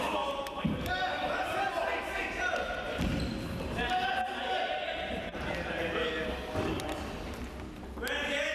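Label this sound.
futsal ball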